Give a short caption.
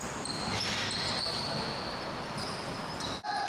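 Basketball game on a wooden gym court: a basketball bouncing and sneakers squeaking on the floor, in a large echoing hall.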